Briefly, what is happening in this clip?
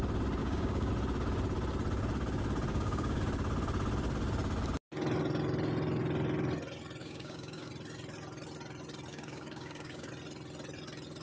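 Fishing boat's engine running steadily.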